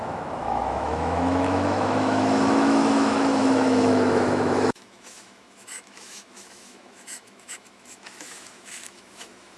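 A passing vehicle's engine, growing louder and then cut off abruptly about four and a half seconds in. After that, a pencil scratching in short strokes as it writes on a notepad.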